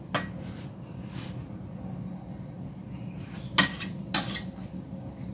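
Metal icing spatula clinking against a stainless steel mixing bowl while loading frosting: a light click early on, then two sharp clinks about half a second apart around three and a half seconds in.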